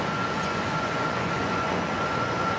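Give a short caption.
Boeing 777-200 airliner's turbofan engines running, a steady rush with high whining tones.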